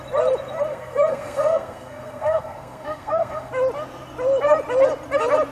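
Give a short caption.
A pack of beagles baying on a rabbit's trail.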